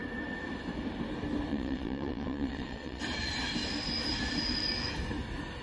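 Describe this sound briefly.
Train running on the rails with its wheels squealing, high tones that come and go over a steady low rumble.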